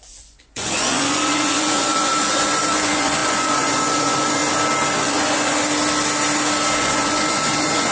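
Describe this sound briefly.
Hoover Turbomaster U5078 upright vacuum cleaner running with a steady motor hum and whine.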